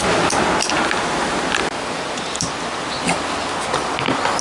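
Irregular light clicks and taps, about a dozen, from a dynamic microphone and its parts being handled on a workbench, over a faint steady hiss.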